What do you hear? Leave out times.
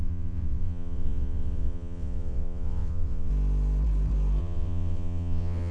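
Four 18-inch subwoofers driven by a Crescendo 6K amplifier play a 49 Hz bass tone. It comes first in short, stuttering pulses.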